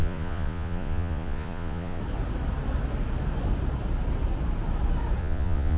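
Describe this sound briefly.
Street traffic, with cars and motorcycles driving past, making a steady low rumble.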